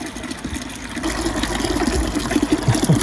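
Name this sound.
pouring liquid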